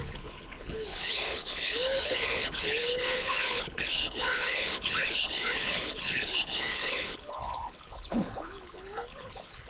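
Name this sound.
birds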